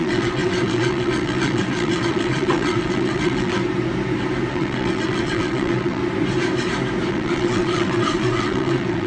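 Steady, loud rumble of a commercial kitchen exhaust hood fan running throughout, with the faint, repeated scrape of a whisk working flour into melted butter for a roux.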